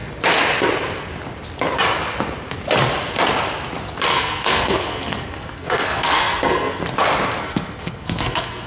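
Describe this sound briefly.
Badminton rackets striking a shuttlecock in a rally.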